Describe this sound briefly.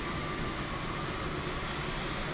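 Steady rush of air past the cockpit canopy of a K13 glider in flight, a loud, even wind noise with no engine.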